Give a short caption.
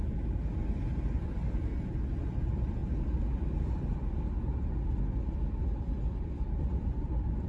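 Steady cabin noise of a 2021 Porsche Macan S cruising on a highway: an even low rumble of tyres on the road and the engine, heard inside the car.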